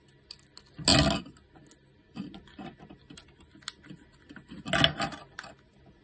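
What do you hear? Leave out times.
3D-printed plastic robot-arm parts being handled and fitted together.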